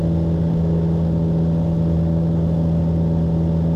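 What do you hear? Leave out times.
Cessna 172's piston engine and propeller droning steadily in flight, heard from inside the cockpit.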